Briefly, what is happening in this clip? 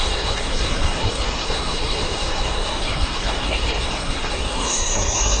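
Small songbirds chirping and twittering.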